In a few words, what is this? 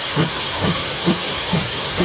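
steam locomotive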